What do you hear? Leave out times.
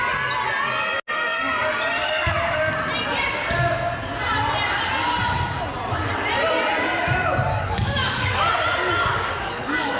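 Volleyball bouncing and being hit on a hardwood gym floor, with players' and spectators' voices echoing steadily around the gym.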